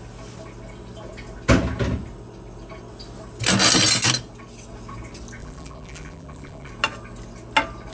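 Kitchenware clattering: two loud bursts of dishes and utensils being handled about one and a half and three and a half seconds in, then two light knocks near the end as a wooden spoon works raw chicken in a metal skillet. A steady low hum runs underneath.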